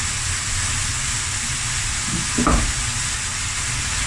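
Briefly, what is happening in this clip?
Vegetables sizzling steadily in a stainless steel frying pan as chicken pieces are laid in with a fork.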